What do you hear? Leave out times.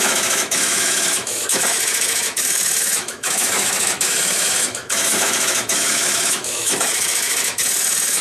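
Western Electric Strowger step-by-step line finder switches stepping, a loud, fast mechanical clatter from their magnet-driven shafts and wipers. It comes in long runs that stop briefly several times.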